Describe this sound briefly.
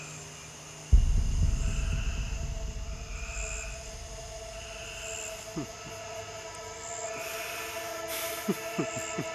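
Ominous film-score drone of held tones.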